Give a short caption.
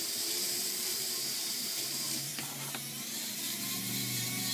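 Foredom flex-shaft rotary tool with a fine Saburrtooth carbide burr grinding and smoothing catalpa wood.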